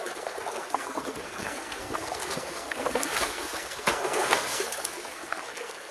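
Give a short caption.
Water rushing and gurgling through a breach in a beaver dam, a steady churning flow that swells louder a few times.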